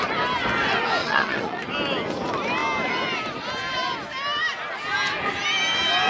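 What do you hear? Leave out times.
Several voices shouting and calling over one another during lacrosse play, with no clear words standing out.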